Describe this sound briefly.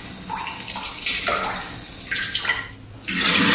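Water running from a kitchen tap into a sink, rinsing produce in a metal colander.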